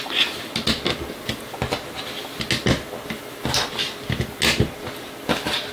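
Small plastic LEGO pieces clicking, in about eight irregular sharp clicks, as they are picked up off a tabletop and snapped onto a brick model.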